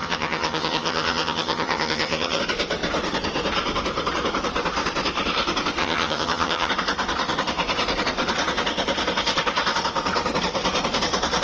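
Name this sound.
steam locomotive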